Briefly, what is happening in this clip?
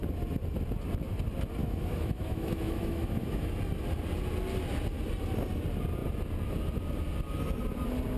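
Nissan R32 Skyline GT-R's twin-turbo straight-six engine under hard track driving, heard from inside the cabin: revs climb and fall with gear changes and corners.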